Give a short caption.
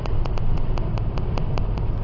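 Steady low rumble of a car's engine, tyres and wind, heard from inside the moving car's cabin.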